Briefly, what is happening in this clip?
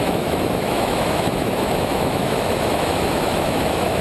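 Steady, unbroken rushing of a foam RC model plane (Easystar II) in flight, heard from its onboard GoPro: airflow over the camera mixed with the plane's electric pusher propeller.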